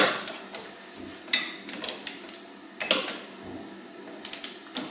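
Click-type torque wrench tightening rear wheel hub bolts: a run of sharp metallic clicks and ratchet ticks, the loudest right at the start and the others spaced about a second apart. The wrench clicks over as a bolt reaches its set torque of 80 to 90 newton meters.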